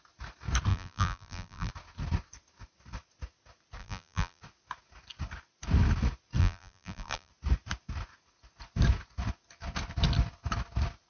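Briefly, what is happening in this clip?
Close-miked crunching and chewing of crisp biscuit sticks: irregular bites and chews with short pauses between them.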